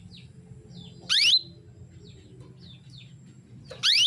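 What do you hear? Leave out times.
Female domestic canary calling to males.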